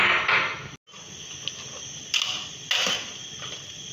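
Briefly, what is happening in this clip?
Metal spoon stirring beans and onions in a stainless steel pot, scraping and clinking against the pot many times at an irregular pace over a steady hiss.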